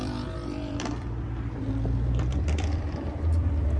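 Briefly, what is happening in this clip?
Car engines accelerating hard.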